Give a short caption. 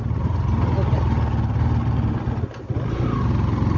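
Motorcycle engine running steadily as the bike rides along a dirt road.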